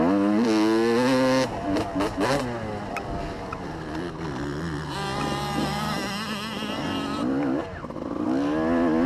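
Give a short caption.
Motocross dirt bike engine revving up and dropping back over and over as the rider accelerates, shifts and rolls off through the track's turns and straights, heard through a helmet-mounted camera with wind buffeting.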